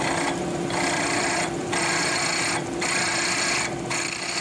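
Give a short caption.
Drill press running with a drill bit cutting into a hard chrome-plated steel shaft.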